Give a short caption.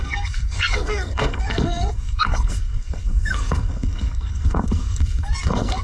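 A dog barking and crying in many short, sharp calls, mixed with knocks, over a steady low rumble.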